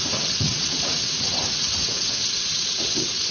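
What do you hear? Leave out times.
Butter sizzling in the hot inner pot of an electric pressure cooker: a steady frying hiss with scattered small pops.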